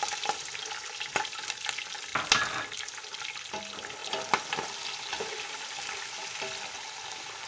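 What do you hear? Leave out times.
Sliced onions sizzling in hot oil in a nonstick pot.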